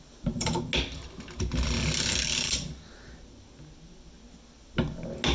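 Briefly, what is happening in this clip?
Circular sock machine being hand-cranked to knit a sock toe.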